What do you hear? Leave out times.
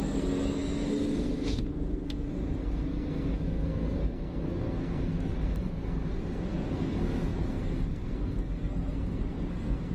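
Truck engine running steadily at cruising speed on the highway, with road and tyre noise, heard from inside the cab.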